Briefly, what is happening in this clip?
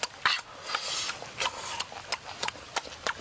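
Close-up wet eating sounds of a person biting and chewing soft durian flesh: rapid lip smacks and mouth clicks.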